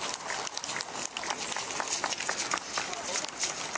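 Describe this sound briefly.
Footsteps of a column of soldiers marching on stone paving: a dense run of many boot strikes, with crowd voices and chatter around them.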